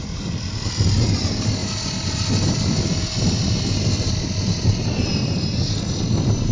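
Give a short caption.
Blade CP Pro electric RC helicopter with a Feigao brushless motor flying high overhead: a high-pitched motor and rotor whine that rises and falls in pitch as it manoeuvres, over a low rumble of wind on the microphone.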